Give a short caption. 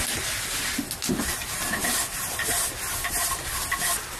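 Scattered light taps, clicks and rustles of hand food preparation: a wooden rolling pin knocking on a dough board, and fresh herb stems being snapped and stripped.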